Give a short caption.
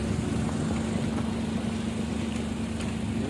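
A car engine idling close by: a steady, even hum over a low rumble.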